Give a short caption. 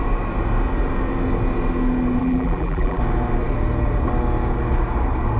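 BMW E36 race car's straight-six engine at race pace. It revs up and falls back again and again as it is driven through the gears around the circuit.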